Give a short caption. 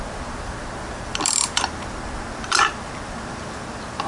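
Socket ratchet clicking as the clamp bolt of a bar-end mirror is tightened down.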